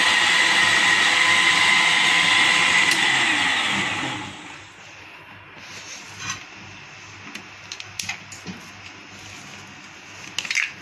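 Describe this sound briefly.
Electric countertop blender running at speed, blending a mango milkshake, with a steady high whine.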